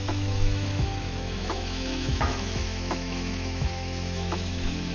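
Garlic-chili sauce, just thinned with a splash of water, sizzling and bubbling in a non-stick frying pan over a gas flame, with scattered small pops.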